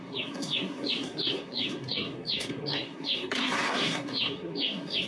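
A bird calling: a run of about fourteen short notes, each sliding down in pitch, about three a second. A brief louder scrape or clatter about three and a half seconds in, over a faint steady low hum.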